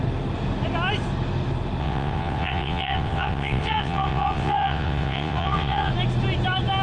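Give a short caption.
Tracked armoured infantry vehicle driving on dirt, its engine running with a steady low drone.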